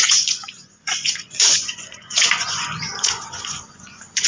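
Irregular wet squelches, drips and small splashes of mud and shallow water on a tidal mangrove mudflat, the loudest a little under two seconds in.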